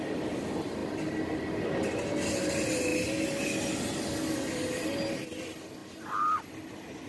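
Union Pacific double-stack container train's well cars rolling past, steel wheels on rail making a steady rumble. A wavering wheel squeal rises over it in the middle, and a thin high-pitched whine starts about five seconds in.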